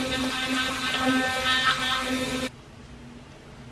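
Vanity Planet electric toothbrush buzzing in the mouth during brushing, a steady hum with a wet scrubbing sound. It stops suddenly about two-thirds of the way in, leaving faint room tone.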